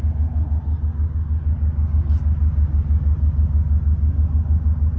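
Subaru Impreza STi's turbocharged flat-four boxer engine, with Prodrive forged internals, idling with a steady, evenly pulsing low rumble.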